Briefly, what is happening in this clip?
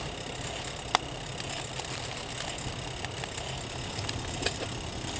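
Small wood-burning camp stove burning under a pot of water.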